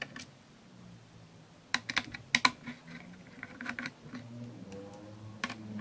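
Scattered small metallic clicks and taps of a screwdriver and small screws on a laptop's hard-disk bracket as the screws holding the hard disk are undone, in several short bursts with the loudest cluster a little before the middle.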